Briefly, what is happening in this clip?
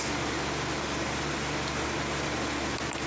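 Steady hiss and low hum of a running electric fan.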